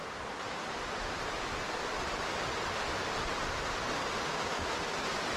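Steady rushing of a waterfall, an even hiss of falling water that grows gradually louder.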